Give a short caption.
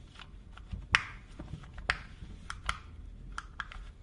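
Scattered clicks and scrapes of a screwdriver prying at a chainsaw's plastic oil-pump drive gear to work it loose.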